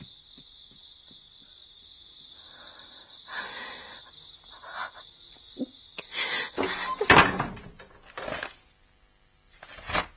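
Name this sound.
knocks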